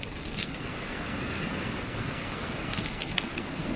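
Wet beach pebbles clicking and knocking together as a hand moves and picks them up, a few clicks just after the start and another cluster about three seconds in, over a steady low rushing background.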